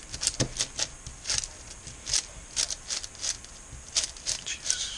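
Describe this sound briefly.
Plastic layers of a MoYu Meilong 10x10x10 cube clicking and clacking as it is turned one-handed while the centers are built: an uneven run of quick clicks with a few louder clacks.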